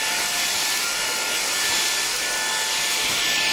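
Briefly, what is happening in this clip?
Dreame cordless stick vacuum running steadily.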